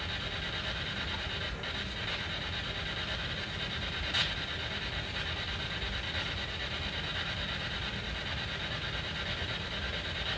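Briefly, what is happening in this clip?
Spirit box (SB7) sweeping through radio frequencies.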